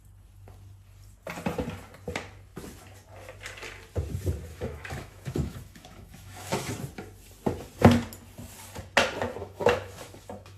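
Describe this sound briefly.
Cardboard shoeboxes and sneakers being handled on a tiled floor: boxes rustling and scraping, with irregular knocks.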